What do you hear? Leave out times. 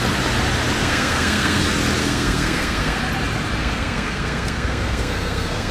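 City street ambience: a steady wash of road traffic noise from passing vehicles.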